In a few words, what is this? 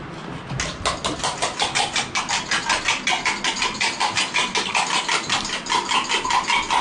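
tapping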